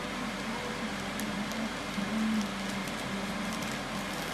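A steady hum, like a kitchen appliance or fan, with faint rustling and ticking of a plastic zip-top bag as egg-dipped meat is dropped into seasoned flour.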